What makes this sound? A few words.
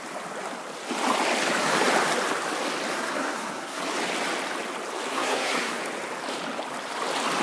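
ocean waves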